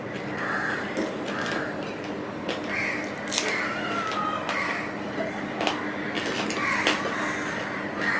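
Close-up eating sounds of a man eating rice and curry by hand: wet chewing, lip smacks and clicks of the mouth. Short calls sound now and then in the background.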